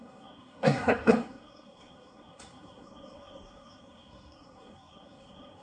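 A person coughs three times in quick succession, a little over half a second in. A faint, steady high-pitched background tone runs underneath.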